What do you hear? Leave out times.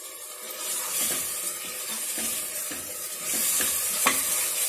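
Steel ladle stirring chopped tomatoes into masala frying in oil in an aluminium pressure cooker: the oil sizzles while the ladle scrapes and knocks against the pot.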